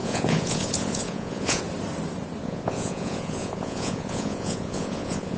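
Marker pen writing on a whiteboard: a few faint taps and short scratches of the tip on the board.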